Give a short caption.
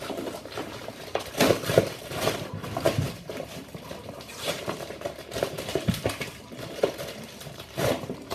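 Clear plastic toy packaging crinkling and rustling as it is handled and pulled open, with scattered small clicks.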